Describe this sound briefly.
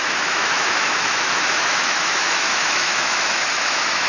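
River rapids: fast water rushing steadily over rocks, an even, unbroken rush of white water.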